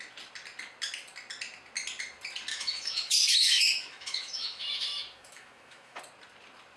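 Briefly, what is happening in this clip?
Masked lovebirds chattering.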